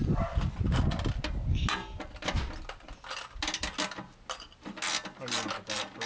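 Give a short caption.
Ratchet wrench clicking in quick strokes as a nut is run down on the bolt of a metal diffuser mounting bracket. Low knocks and rumble of the parts being handled come first.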